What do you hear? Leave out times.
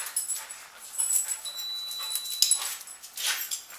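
Two dogs, a shiba inu and a larger dog, wrestling in play: short dog vocalizations mixed with quick clicks and scuffles of claws on a tile floor, going on throughout.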